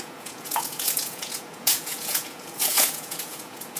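Wrapper of a 2014 Panini Certified football card pack crinkling and crackling as it is torn open, a run of short sharp crackles, loudest about two and three seconds in.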